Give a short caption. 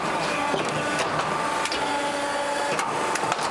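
Roofing-sheet crimping machine running, with corrugated metal sheet crackling and rattling as it feeds through the rollers. Under it is a steady machine hum whose tone comes and goes.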